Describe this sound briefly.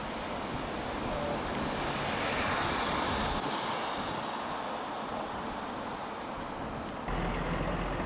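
Outdoor urban traffic noise.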